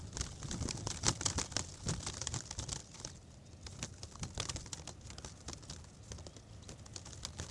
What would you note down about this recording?
some plastic protective tape playing in the wind